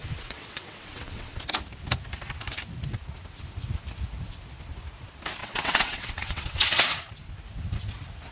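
Bamboo poles and woven bamboo panels being handled, with scattered sharp clacks and knocks and a loud rustling scrape about six and a half seconds in.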